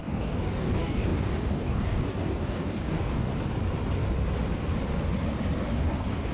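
A powerful upwelling of water boiling up at a lake's surface, gushing and churning in a loud, steady rush.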